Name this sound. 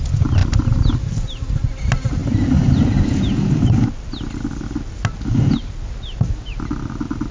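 lion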